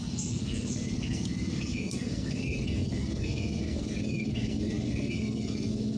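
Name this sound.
engine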